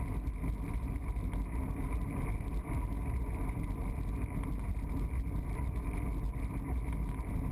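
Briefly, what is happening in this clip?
Steady low rumble of wind buffeting the microphone of a camera mounted on a road bicycle's handlebars while riding, mixed with tyre noise on asphalt.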